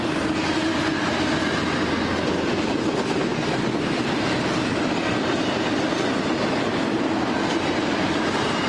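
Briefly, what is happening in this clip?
Loud, steady rolling noise of the steel wheels of a BNSF double-stack intermodal freight train passing close by, as its container cars go past at speed.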